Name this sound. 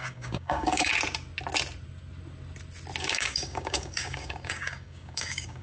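spoon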